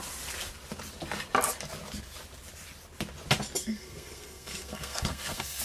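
Rustling and a few light knocks as books and magazines are shifted and picked up from a pile.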